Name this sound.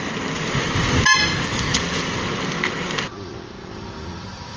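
car horn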